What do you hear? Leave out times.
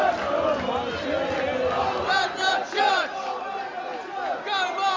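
Football crowd singing and shouting in the stands.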